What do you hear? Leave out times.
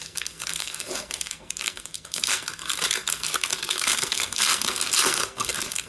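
Foil wrapper of a Panini Mosaic Fast Break basketball card pack being torn open and pulled apart by hand, crinkling and crackling.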